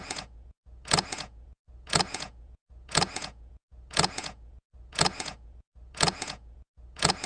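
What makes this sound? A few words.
camera shutter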